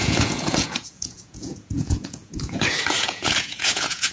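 A stack of Pokémon trading cards being gathered up and squared by hand: a soft papery rustle, then a run of light irregular clicks and taps as the cards knock together.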